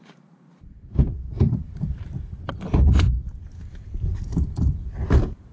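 Car door being opened and shut, a series of clicks and thuds ending in one loud thud near the end, as the bonnet release inside the car is pulled. A low rumble runs under it.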